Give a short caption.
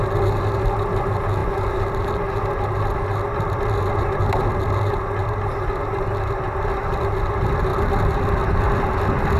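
Wind and road noise from riding a road bicycle on asphalt, heard through a handlebar-mounted action camera.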